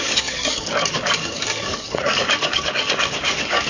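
Wire whisk stirring thick cornmeal porridge in a pot: a steady run of quick scrapes and taps of the whisk against the pot.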